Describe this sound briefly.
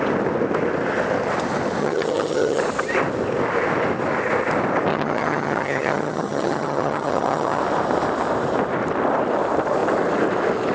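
Wind rushing over the microphone at downhill longboarding speed, mixed with the steady hiss of longboard wheels rolling on wet asphalt.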